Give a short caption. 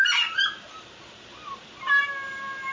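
Shiba Inu puppy crying in its crate.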